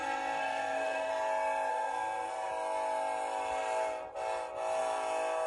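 Multi-chime air horn of an EMD diesel locomotive sounding one long held chord, broken by two quick gaps about four seconds in.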